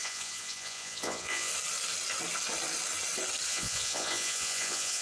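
Sliced onions sizzling in hot oil in an aluminium pressure cooker, stirred with a spatula that clicks and scrapes against the pot a few times. The sizzle picks up about a second in.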